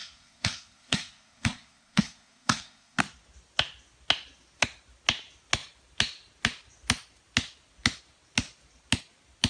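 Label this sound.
machete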